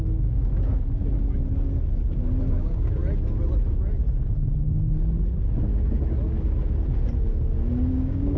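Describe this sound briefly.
BMW E36's inline-six engine revving up and down hard as the car slides around a dirt course.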